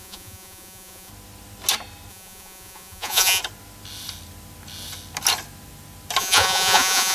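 CD player tray loading mechanism working: a sharp plastic click about one and a half seconds in, short whirs of the loading motor and belt, then a longer whir that starts with a click near the end.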